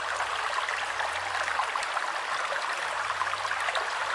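Shallow, muddy stream running over stones and tree roots: a steady rush of water with small splashes.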